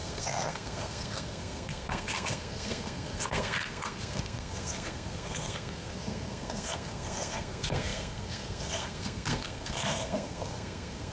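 Small dog playing with a plush teddy bear on carpet: quiet, scattered rustling and a few sharp clicks.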